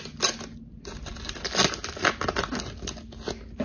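Foil wrapper of a trading-card pack being torn open and crinkled by hand: irregular crackling and rustling, sharpest at the start and again about two seconds in, then fading to light rustling.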